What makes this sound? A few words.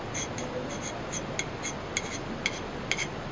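knife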